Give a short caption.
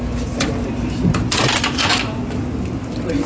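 Handling noise from a phone held against the body.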